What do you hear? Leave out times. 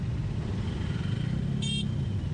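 Motorcycle and auto-rickshaw engines running in a traffic jam, a steady low drone.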